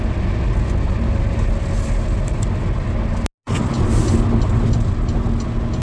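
Car driving along a city street: a steady low rumble of engine and tyres. The sound cuts out completely for an instant about three and a half seconds in.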